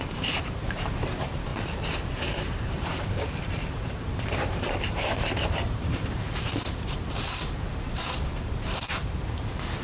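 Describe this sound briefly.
Black linen thread pulled through the sewing holes along the fold of a black Stonehenge paper signature during hand sewing of a book, in a series of short, irregular pulls, with the paper rustling as it is pressed flat and handled.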